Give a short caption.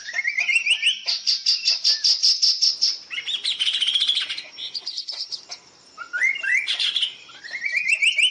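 Chestnut-capped babbler singing.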